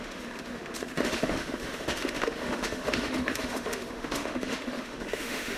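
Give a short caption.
Mountain bike riding over a trail: tyres rolling and crackling over dirt and rock.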